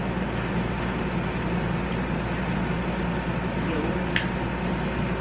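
Steady background hum and hiss, with one sharp click a little under four and a half seconds in as a battery is fitted into the camera body.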